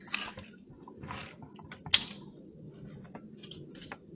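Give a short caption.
Climbing gear on a via ferrata clicking and scraping in irregular bursts: carabiners clinking and sliding on the steel cable, with scuffs against rock, over a low steady rumble.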